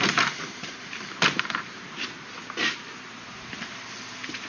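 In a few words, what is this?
knocks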